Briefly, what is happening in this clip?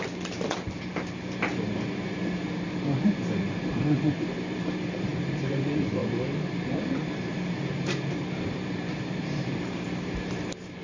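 A steady electrical hum.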